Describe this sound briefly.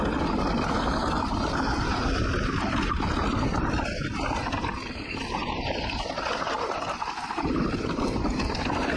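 Trail-riding noise from a Santa Cruz Nomad mountain bike: wind buffeting the camera microphone in a low, rumbling rush, with tyre and trail noise underneath.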